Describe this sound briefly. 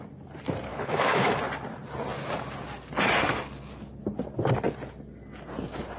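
Irregular knocks and scrapes of manual roof tear-off work on a plywood roof deck: old roofing being pried and scraped loose by hand.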